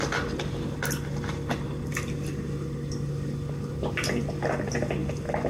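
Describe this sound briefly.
Close-up mouth sounds of someone chewing salad: soft, irregular crunches and small wet clicks over a faint steady hum.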